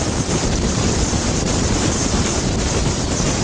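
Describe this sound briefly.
Steady wind and road noise of a car driving at speed: a constant deep rumble under a hiss, with wind on the microphone.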